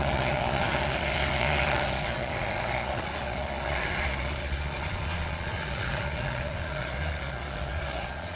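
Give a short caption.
Diesel locomotive's EMD 16-cylinder two-stroke prime mover working under throttle as the push-pull commuter train pulls away, a steady low drone that slowly fades as it moves off.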